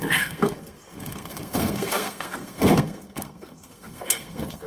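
A wrench worked back and forth on a nut welded onto a seized, broken-off stainless bolt in an exhaust manifold, in an effort to twist the bolt free. The metal gives irregular creaks and clicks in uneven bursts about a second apart.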